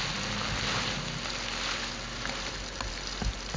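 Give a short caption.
Water spraying from a garden hose onto plants and soil.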